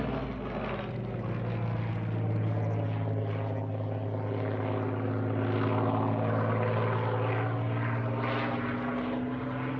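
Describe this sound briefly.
Spitfire LF Mk.Vb's Rolls-Royce Merlin V12 engine and propeller flying manoeuvres overhead, the engine note gliding down and up in pitch again and again as the aircraft passes and changes power.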